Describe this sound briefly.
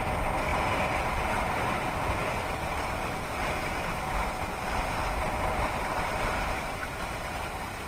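Water rushing and splashing against the hull of a Mistral Superlight windsurf board sailing through chop, with wind rumbling on the microphone. The rush swells louder a couple of times as the board picks up speed.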